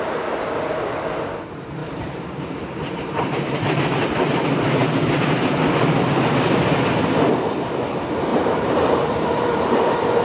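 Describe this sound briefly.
Empty car-transporter freight train rolling through a tight curve, wheels clattering on the rails while the wheel flanges squeal as they ride up onto the outer rail, typical of wagons with a rigid wheelbase.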